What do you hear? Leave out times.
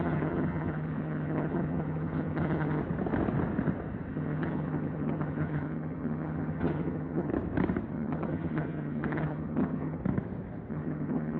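Fireworks display going off: a continuous rumble of booms with many sharp cracks and crackles throughout.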